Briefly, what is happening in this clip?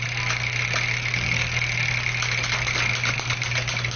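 Bicycle drivetrain spinning: a 10-speed chain running over an 11-46T cassette through an LTWOO A7 rear derailleur, with a steady whir and hum and repeated clicks as it shifts between cogs.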